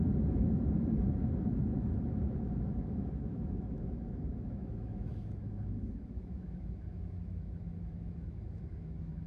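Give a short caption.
Airliner landing rollout heard inside the cabin.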